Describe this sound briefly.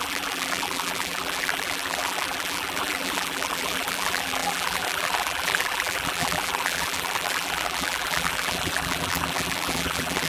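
Steady hiss of rainwater: runoff from a downpour flowing across a flooded dirt street.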